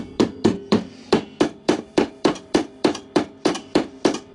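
Rapid, even mallet taps on the metal belt-variator bracket of a mower, about three and a half strikes a second, each with a short metallic ring. The taps are shock treatment to free a variator seized from lack of maintenance, which is starting to move.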